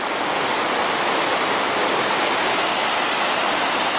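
A river waterfall and whitewater rapids rushing, a steady, unbroken hiss of churning water.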